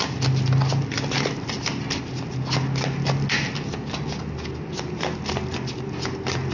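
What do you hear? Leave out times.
Tarot cards being shuffled and handled.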